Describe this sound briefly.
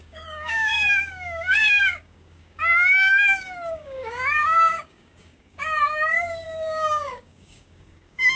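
A domestic cat meowing loudly over and over.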